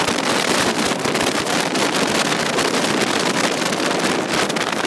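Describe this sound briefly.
Wind buffeting the microphone with steady road and engine noise, recorded from the open back of a moving truck on a highway.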